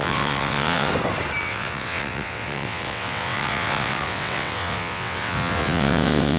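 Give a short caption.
Bajaj Pulsar motorcycle engine running under way on a rough gravel road.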